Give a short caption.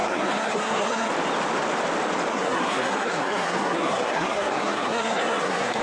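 Steady rushing of the Tongariro River's current, an even wash of water noise with a few faint ticks over it.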